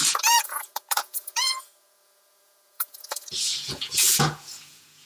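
A few short, high squeaks, then after a pause rustling and a soft thump about four seconds in as a book is handled and pulled from a low shelf of a bookcase.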